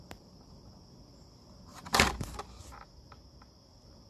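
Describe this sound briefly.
Handling noise from a toy car's plastic blister pack held in the fingers.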